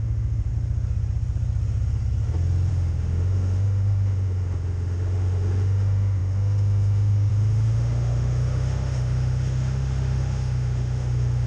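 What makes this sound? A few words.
UTV engine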